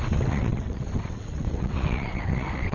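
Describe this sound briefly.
Wind rushing over the microphone of a body-worn camera on a skier going downhill, mixed with skis sliding over snow.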